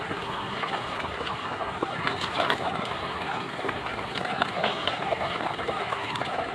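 Water sloshing and splashing in a plastic bucket as hands handle fish in it, many small splashes over a steady trickling water sound.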